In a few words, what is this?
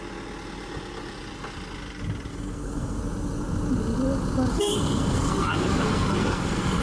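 car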